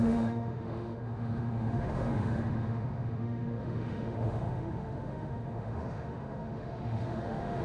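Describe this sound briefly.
Commercial stand-on lawn mower's engine running steadily while mowing grass, its level dipping and swelling as the mower moves along.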